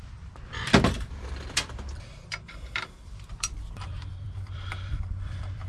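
Clicks and knocks of plastic and metal as a steering wheel's centre hub is worked apart by hand and with a screwdriver. There is one loud knock about a second in, then scattered light clicks, with a low steady hum from about four seconds in.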